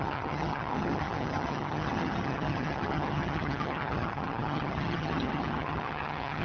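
Wind buffeting the microphone: a loud, uneven rushing noise, heaviest in the low end.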